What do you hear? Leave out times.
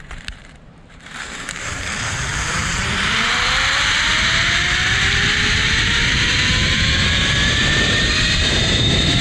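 Zipline trolley pulleys running down a steel cable.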